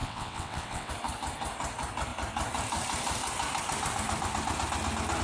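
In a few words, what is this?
tractor engine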